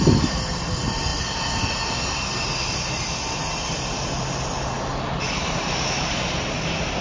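Trolleybus running by, with a steady high-pitched whine over the rumble of the road; the whine shifts a little past halfway.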